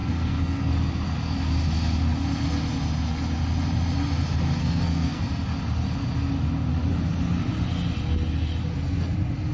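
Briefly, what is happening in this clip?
Caterpillar 326F hydraulic excavator's six-cylinder diesel engine running steadily under work while the machine digs and swings its bucket. It is a low, even drone that swells a few times.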